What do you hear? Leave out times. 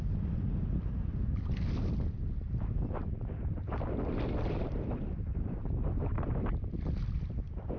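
Strong wind buffeting the microphone: a heavy, gusting rumble over the sound of choppy lake water.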